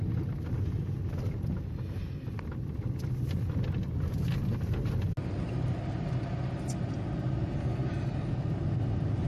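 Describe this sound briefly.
Car driving, heard from inside the cabin: a steady low rumble of engine and tyre noise, with a few light knocks from the road.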